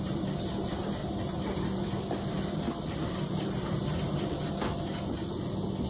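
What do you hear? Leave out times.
Steady background hiss with a low hum, and a few soft knocks of glass canning jars being handled and set down on a towel-lined metal tray.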